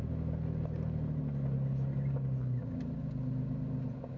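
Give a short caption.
2020 Toyota 4Runner TRD Pro's 4.0-litre V6 pulling up a dusty dirt hill under steady throttle.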